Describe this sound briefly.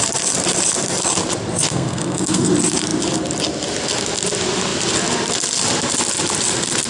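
Thin plastic wrapping crinkling and rustling in irregular bursts as it is handled and pulled open over the mouth of a jar.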